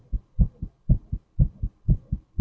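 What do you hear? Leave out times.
A man's heartbeat recorded close up, beating steadily and evenly with deep, low thumps.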